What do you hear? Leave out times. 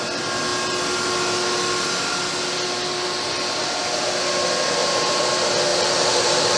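Gardner 2H30-30 double disc grinder running idle, its electric spindle motors turning the grinding wheels.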